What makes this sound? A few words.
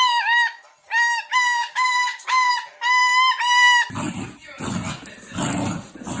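cockatoo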